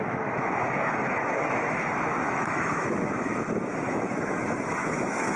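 Airbus A380 four-engine jet airliner landing: steady jet engine noise, with a whine coming up near the end as it rolls out on the runway.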